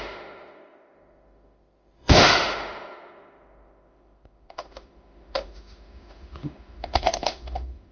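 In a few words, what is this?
rifle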